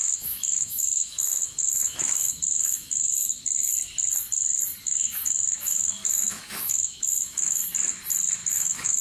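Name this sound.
cricket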